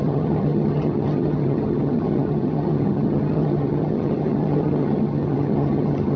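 Steady cabin noise of an Airbus A330-300 in flight: the even, dull rush of the jet engines and airflow as heard inside the cabin by the window.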